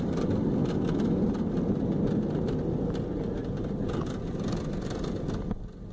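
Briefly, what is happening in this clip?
Jet airliner cabin noise during the landing rollout.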